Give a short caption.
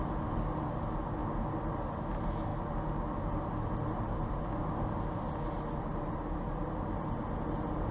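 Steady engine and tyre noise inside the cabin of a car driving at road speed.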